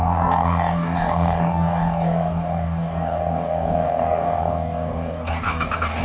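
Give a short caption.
Piper Cherokee's piston engine and propeller droning at takeoff-climb power, a steady low hum of even pitch that slowly fades as the plane climbs away.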